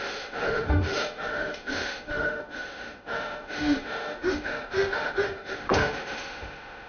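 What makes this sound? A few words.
scraping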